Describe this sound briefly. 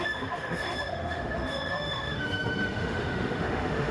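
Railway coaches rolling slowly over jointed station track and points, the wheel flanges squealing in several steady high tones while the wheels click over the rail joints.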